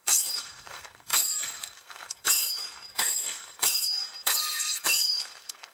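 Semi-automatic handgun with a red-dot sight firing seven shots at an uneven pace, about one every 0.6 to 1 second, each a sharp crack with a short ringing tail.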